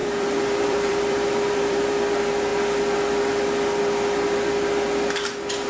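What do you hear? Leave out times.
Pet grooming stand dryer blowing steadily, with a constant hum over its rushing air, as it fluff-dries a dog's coat.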